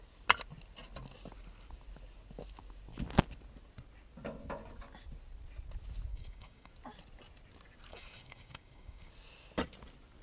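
Sparse, sharp knocks of stones and hollow concrete blocks being handled and set in place, the loudest about three seconds in, with softer scraping and shuffling between them over a steady low rumble.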